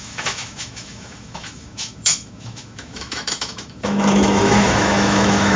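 Scattered clicks and knocks of handling a stand mixer, one sharp click near the middle. About four seconds in, the mixer's motor starts and runs with a steady hum as its paddle beater mixes the cream-cheese cheesecake filling.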